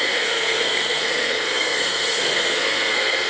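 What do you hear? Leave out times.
Steam hissing from an LNER V2 steam locomotive: a loud, steady rush of escaping steam that holds unchanged throughout.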